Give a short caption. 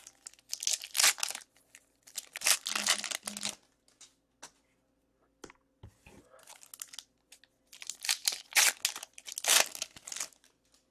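Wrappers of 2015 Topps Chrome Football card packs crinkling and tearing as the packs are opened, and the cards being slid and shuffled.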